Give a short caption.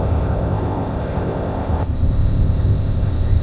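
Field ambience: wind rumbling on the microphone under a steady high insect drone.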